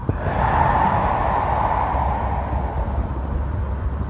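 A long, audible out-breath, a breathy hiss that swells about half a second in and fades away over the next two seconds or so. It is the exhale of the qi gong fire-element movement as the arms come down. A faint tap comes just before it.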